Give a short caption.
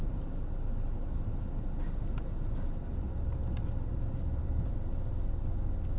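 Steady low rumble of a car driving on city streets: engine and road noise with no pauses.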